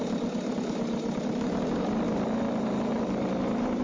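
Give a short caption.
1965 Evinrude Fisherman 6 hp two-stroke outboard motor running steadily on a test stand, its propeller churning a tub of water.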